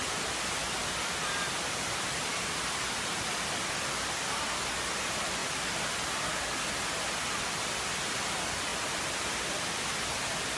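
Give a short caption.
FlowRider surf simulator's pumped sheet of water rushing up the wave ramp, a steady, loud hiss of water.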